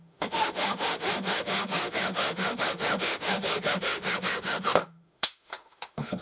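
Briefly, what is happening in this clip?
Hand saw cutting wood with rapid, even strokes, in three stretches broken by two short pauses.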